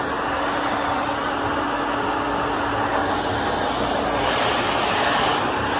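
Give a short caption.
Hand-held hair dryer running steadily, blowing air onto two-strand twists to dry the mousse in them.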